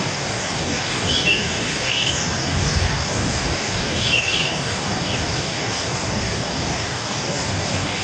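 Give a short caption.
Steady high-pitched drone of insects.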